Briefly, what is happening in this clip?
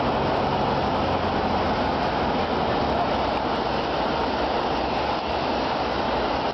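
Sturmgeschütz IV assault gun driving and turning under its own power: its engine running loudly and steadily, with the noise of the moving tracks.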